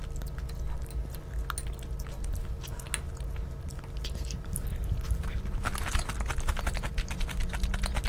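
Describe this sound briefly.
A person chewing and eating close to the microphone.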